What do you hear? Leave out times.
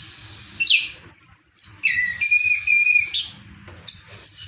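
Orange-headed thrush (anis merah) singing: a run of high, fast whistled and twittering phrases with quick upward and downward pitch slides, broken by short pauses.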